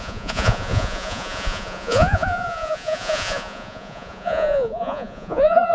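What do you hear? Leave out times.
A person plunging into river water from a height.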